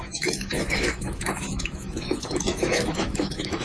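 Close-miked chewing and lip-smacking of spicy braised sheep head meat: an irregular stream of short, wet mouth clicks and crackles.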